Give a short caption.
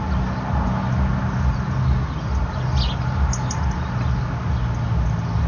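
European robin and Spanish sparrow calling.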